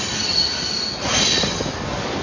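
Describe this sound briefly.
A freight train of high-sided open-top cars rolling past at close range: steel wheels running on the rails, with on-and-off high-pitched wheel squeal and scattered clicks and knocks.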